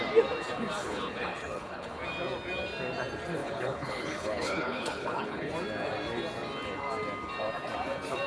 Aarau, Kirchplatz, Canon, Schweiz - Kanone
Part of the preperations for Maienzug is the shooting of two canons. People are obviously enjoying this archaic event.